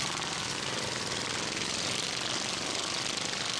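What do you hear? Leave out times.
Racing lawn mower engines in the governed class running hard around a dirt oval, a steady drone whose pitch wavers and glides as the mowers pass.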